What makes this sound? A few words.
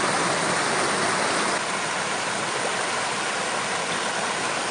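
waterfall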